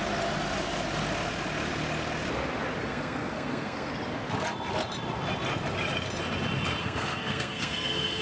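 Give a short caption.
Steady road traffic noise.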